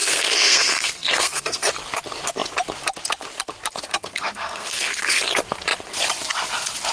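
Close-up eating sounds from a person biting into roasted chicken: many sharp, irregular wet lip smacks and chewing clicks, with stretches of breathy sucking and slurping at the meat.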